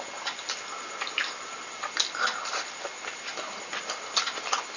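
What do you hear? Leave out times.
Close-miked chewing and wet mouth clicks of someone eating rice and pakoda curry with her fingers, with soft squishing as her hand mixes rice into the gravy.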